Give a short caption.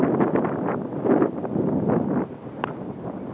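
Wind buffeting the camera microphone in uneven gusts, with a couple of short sharp clicks.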